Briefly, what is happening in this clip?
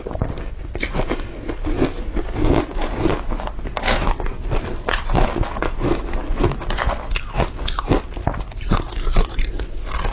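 Ice chunks coated in matcha powder being bitten and chewed close to a clip-on microphone: a dense, irregular run of sharp crunches.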